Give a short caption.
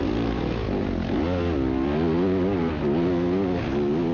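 Several motocross bikes racing on a dirt track, their engines revving up and dropping back again and again, overlapping with one another.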